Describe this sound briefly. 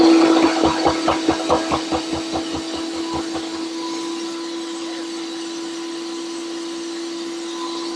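Jug blender grinding a thick raw cashew hummus mixture.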